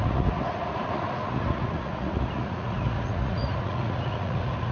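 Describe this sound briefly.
GE ES44AC diesel-electric locomotive, the train's rear distributed-power unit, giving a steady low drone from its V12 engine under power as it moves away.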